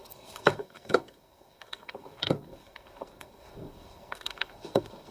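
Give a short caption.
Mostly near silence, broken by a few faint, short clicks and taps: a screwdriver driving the screws that fasten an hour meter to a plastic engine air-filter cover, and the cover being handled.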